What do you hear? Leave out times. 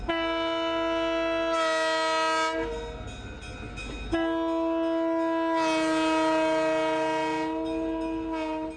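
The Nebraska Zephyr's diesel locomotive sounds its air horn, a chord blown in a few blasts.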